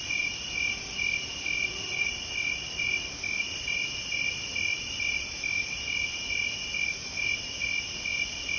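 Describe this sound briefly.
Insects chirping steadily.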